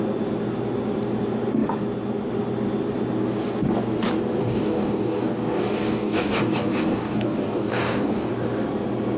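A cat moving about in a cardboard scratcher box: a few sharp knocks and taps, a quick run of clicks and a short scratchy rustle of cardboard, over a steady low household hum.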